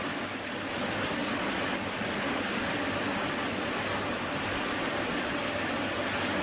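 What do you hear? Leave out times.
Automatic car wash air dryers running: large blower fans push air out through nozzles in a loud, steady rush, with a steady low hum from the blower motors underneath.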